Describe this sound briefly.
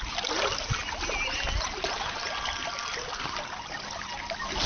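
River water trickling and splashing unevenly.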